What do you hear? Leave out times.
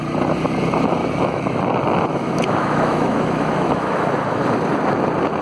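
Royal Enfield single-cylinder motorcycle accelerating hard from a standstill.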